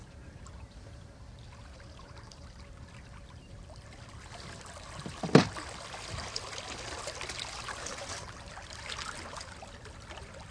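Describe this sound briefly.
Water sloshing and splashing as a large hooked sturgeon rolls at the surface beside a boat, over a faint steady hum.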